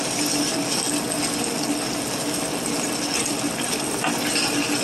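Wooden spoon quietly stirring a stir fry of vegetables, ramen and pork in a skillet, with one light knock of the spoon against the pan about four seconds in, over a faint steady hum.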